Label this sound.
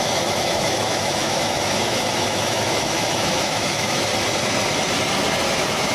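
turbojet engine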